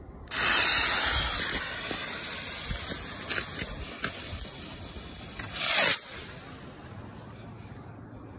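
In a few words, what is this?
bottle rocket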